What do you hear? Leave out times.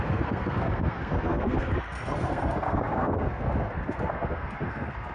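Wind buffeting the microphone over the muffled, uneven hoofbeats of a horse moving through deep sand.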